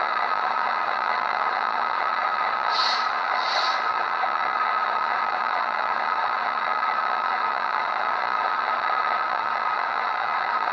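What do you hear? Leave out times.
HO-scale Amtrak F40PH model locomotive's sound decoder playing a steady diesel idle through its small speaker while the train stands at the station. Six short air hisses break in, two of them close together.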